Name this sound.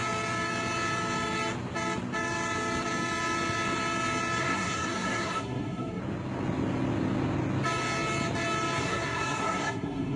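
bus horn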